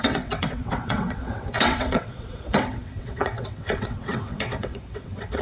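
Nut driver unscrewing a bolt from a Briggs & Stratton lawn mower engine's sheet-metal housing: irregular small metallic clicks and scrapes, with two sharper clicks about one and a half and two and a half seconds in.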